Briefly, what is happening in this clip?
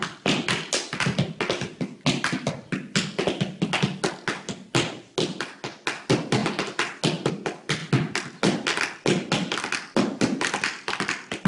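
Tap shoes striking a studio dance floor in a fast tap-dance routine.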